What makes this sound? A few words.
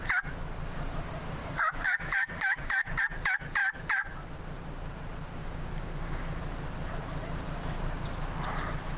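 turkey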